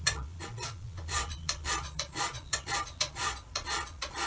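Hand scraper working the cast-iron bed way of a Holbrook lathe: short, rasping scrape strokes repeating about two to three times a second, taking only the surface off the worn way to bring it back into condition. A steady low hum runs underneath and fades near the end.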